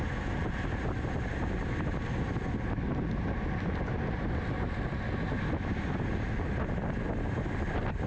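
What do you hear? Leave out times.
Steady wind rushing over the microphone of a camera moving with a bicycle race, with a faint steady hum above it.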